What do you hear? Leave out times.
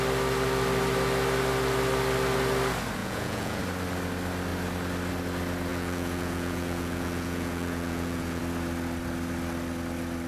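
RMZ-640 two-cylinder two-stroke engine running steadily on a trike frame.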